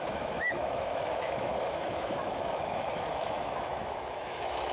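Junkers Ju 52 trimotor's three radial engines running steadily as the plane taxis. A short high chirp cuts in about a second in.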